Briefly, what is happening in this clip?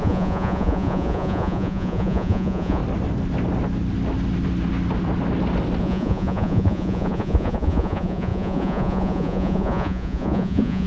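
1957 Cadillac boat's engine running steadily under way, with heavy wind buffeting on the microphone and water rushing past.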